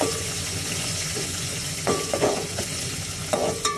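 Onions and spices sizzling in hot ghee for a dal tempering, stirred with a metal spoon that knocks and rings against the pan several times.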